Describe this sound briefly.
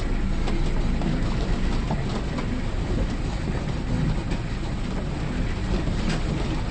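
A car driving slowly over a rutted mud track, heard from inside the cabin: a steady low engine and road rumble with the body and interior rattling and knocking over the bumps.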